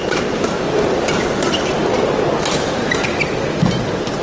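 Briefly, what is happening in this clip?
Badminton rally.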